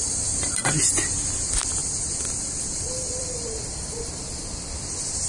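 Cicadas singing: a steady, shrill, high-pitched buzz with a few sharp clicks at about one and two seconds in.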